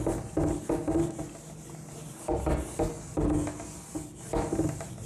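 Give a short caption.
Blackboard duster wiping chalk off a blackboard: quick back-and-forth rubbing strokes in short runs, each with a faint squeak.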